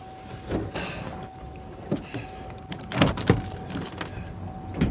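Clunks and rustling as a pickup truck's bed cover and its load are handled: about five separate knocks spread across a few seconds, over a low rumble and a faint steady high tone.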